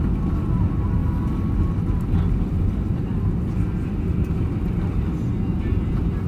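Cabin noise of an Airbus A320-family jet during its landing roll: a steady low rumble of the engines and the wheels running on the runway.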